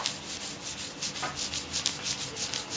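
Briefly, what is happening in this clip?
A multi-pronged handheld scalp massager and fingers rubbing through damp hair on a scalp, making a steady, dense crackling rustle.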